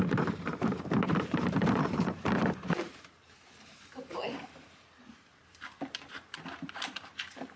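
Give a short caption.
Manure rake and scoop knocking and scraping on frosty ground while a paddock is poo-picked: many short, irregular thunks and scrapes.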